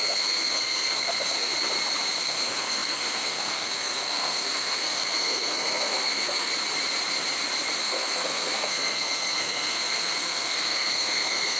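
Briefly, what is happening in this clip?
Chorus of higurashi (evening cicadas, Tanna japonensis) calling together, a steady overlapping high ringing, over the even rush of a small forest stream and waterfall.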